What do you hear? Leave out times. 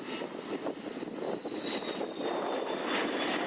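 Cessna Citation business jet's twin turbofan engines at takeoff power as it rolls past and lifts off.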